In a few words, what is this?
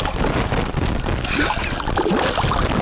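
fish splashing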